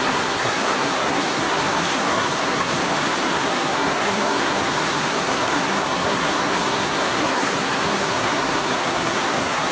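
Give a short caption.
Creek water rushing over rocks in small rapids.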